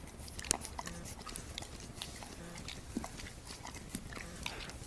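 Dog licking yogurt off a plastic spoon: faint, irregular wet clicks and smacks of the tongue.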